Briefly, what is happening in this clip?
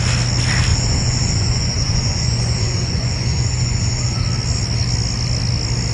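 A steady high-pitched insect trill over a low steady hum, with a few faint clicks.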